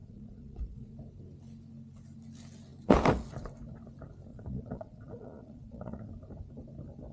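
Yellow plastic sheet rustling and crinkling as it is pulled over a motorcycle, with one loud rustle about two and a half seconds in followed by scattered small crackles, over a steady low hum.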